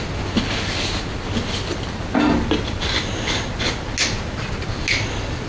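Paper towel rubbing on a small metal can, with one loud knock about two seconds in and two sharp clicks later.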